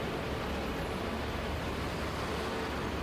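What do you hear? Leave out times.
Steady low rumble of heavy vehicle engines running, mixed with street traffic noise and a faint constant hum.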